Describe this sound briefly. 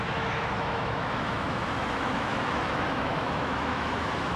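Road traffic passing continuously at a steady level, made up of articulated lorries' diesel engines and cars' tyres.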